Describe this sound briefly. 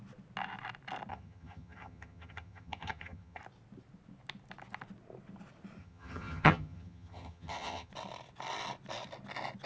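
Hand handling noises from taking apart the Makita HR2400 rotary hammer's gear mechanism: small clicks and scrapes of oily metal and plastic parts.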